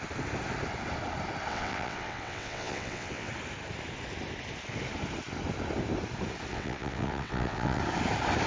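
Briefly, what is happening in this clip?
Small ocean waves breaking and washing up the sand beach, with wind buffeting the microphone.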